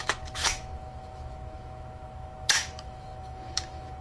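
AR-15 trigger group being worked by hand: sharp metallic clicks of the trigger and safety selector. There are three quick clicks in the first second and a louder one near three seconds in. The trigger has just had its creep taken out with an adjustable set-screw grip screw.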